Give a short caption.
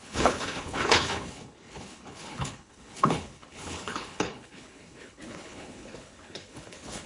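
Irregular bursts of cloth rustling and handling noise as a woollen plaid scarf (muffler) is shaken out and wrapped around the neck.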